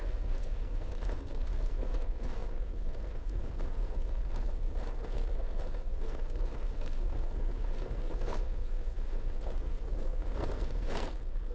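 Off-road vehicle driving slowly over a bumpy dirt trail: a steady low rumble of engine and tyres, with scattered knocks and rattles. The two clearest knocks come about eight and a half and eleven seconds in.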